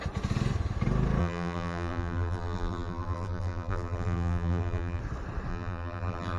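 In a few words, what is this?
vehicle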